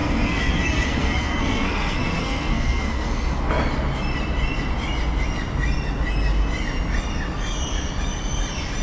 Stockholm, Crazy Seagulls
Crazy Seagulls echoing around the streets of Stockholm.